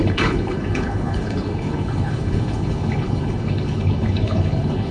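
Red chilli sambal frying in oil in a wok, bubbling and spitting with a steady crackle as it cooks down until fragrant. A metal spatula clicks against the wok twice near the start.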